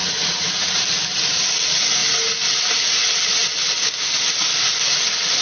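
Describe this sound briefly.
Onion, tomato, garlic and whole spices sizzling steadily in a hot pan.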